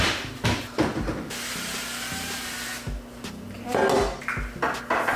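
Aerosol cooking spray hissing steadily for about a second and a half while greasing a loaf pan. Clicks and knocks of the can and pan being handled come before and after it.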